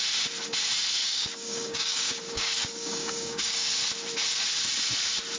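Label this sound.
cutting torch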